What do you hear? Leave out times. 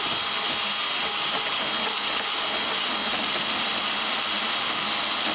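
Cordless drill spinning a carbide double-cut burr, grinding wood out of the strike plate opening in a door jamb so the deadbolt can seat fully.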